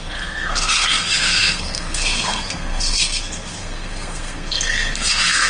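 Coarse salt being scattered by hand over sardines in a ceramic baking dish: several short hissing rustles of falling grains. The longest comes near the end, as salt is poured on from a container.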